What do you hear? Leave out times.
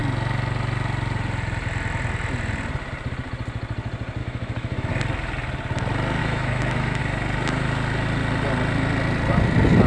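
Motorcycle engine running at a steady cruising pace, heard from the rider's seat.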